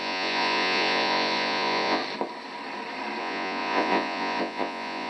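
A steady hiss of noise that swells, dips about halfway through and swells again, with a few faint knocks.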